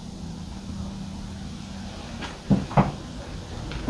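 Two short, sharp knocks about a third of a second apart, late on, over a low steady hum that fades out a little past halfway.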